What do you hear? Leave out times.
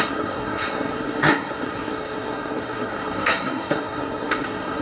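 A utensil knocks against a stainless steel cooking pot while chili is mixed.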